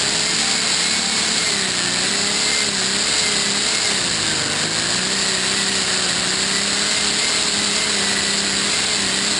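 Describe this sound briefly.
John Deere 8410 pulling tractor's diesel engine at full throttle, dragging the sled down the track, heard close from an onboard camera.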